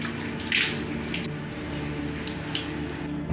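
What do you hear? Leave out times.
Water running from a tap into a wash basin, with hands splashing water onto the face in a string of short splashes.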